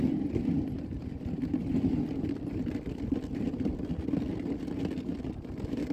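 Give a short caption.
Dog sled runners sliding over packed, groomed snow: a steady, rough rumbling hiss.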